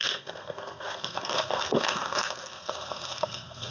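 Cardboard blaster box of trading cards being torn open by hand: crinkling with a few sharp tearing strokes, the box coming open easily.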